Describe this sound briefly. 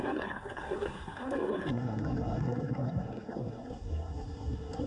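Underwater recording.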